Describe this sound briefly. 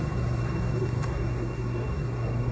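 Steady low hum from the car.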